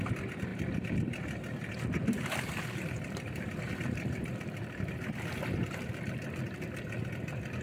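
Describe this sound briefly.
Speedboat's outboard motor idling, a steady low rumble.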